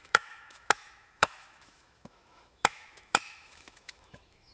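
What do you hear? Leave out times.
Axe blows chopping a point onto a wooden stake held upright on a stump.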